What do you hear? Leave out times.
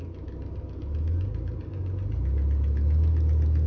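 Car engine heard from a camera mounted on its hood.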